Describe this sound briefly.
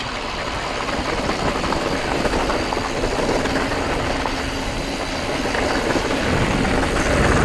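Yeti SB165 mountain bike riding fast down a rocky dirt trail: tyres crunching over gravel, with clicks and rattles from the bike over bumps and wind buffeting the microphone.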